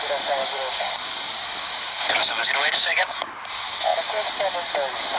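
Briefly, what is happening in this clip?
Air traffic control voices over an airband radio scanner.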